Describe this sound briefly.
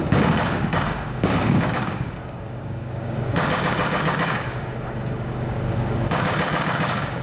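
Machine gun firing blanks in rattling bursts, with single sharp shots between them.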